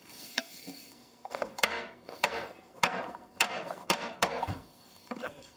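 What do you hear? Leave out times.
Hammer taps on the input shaft bearing of a Ford 4000 tractor, sharp metal-on-metal strikes with a short ring. They come a few at a time early on.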